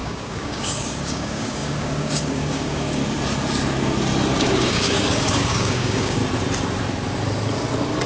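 A motor engine running steadily nearby, growing louder about halfway through and then easing off, with scattered light ticks and rustles.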